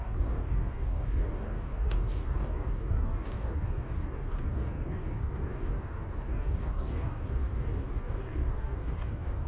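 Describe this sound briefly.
Steady low outdoor rumble.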